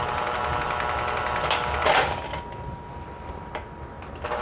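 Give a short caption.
Cordless drill-driver running in short bursts to drive a small terminal screw.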